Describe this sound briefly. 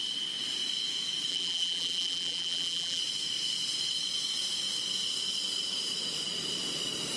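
Taxiing MiG-29 fighter's twin jet engines at low power.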